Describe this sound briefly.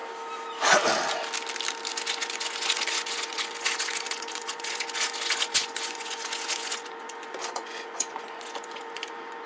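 Handling noise on a workbench: a plastic bag rustling and a power cord being unwrapped, with scattered clicks and knocks. A steady tone sounds underneath throughout.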